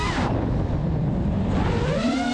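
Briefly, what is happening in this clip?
Geprc Mark 5 FPV quadcopter's motors whining.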